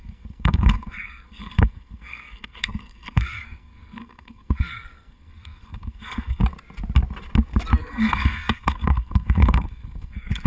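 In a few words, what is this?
ice axe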